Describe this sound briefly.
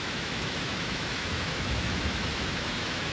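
Single-drop waterfall plunging down a basalt cliff into a pool: a steady, even rush of falling water, with a few slight low swells.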